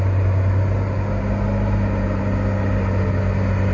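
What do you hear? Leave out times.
Komatsu D53P crawler bulldozer's diesel engine running with a steady low drone.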